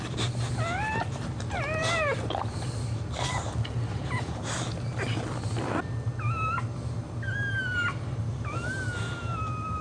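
A Boxer in labour whining: a string of short, rising whimpers at first, then a few longer, drawn-out high whines in the second half, with a steady low hum underneath.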